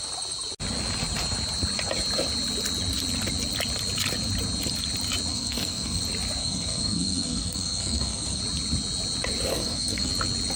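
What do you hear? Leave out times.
Crickets and other insects trilling steadily at a high pitch over a low, even rushing background.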